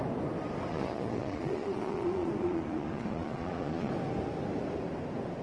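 Steady wash of ocean surf, with a faint wavering tone drifting in and out over it.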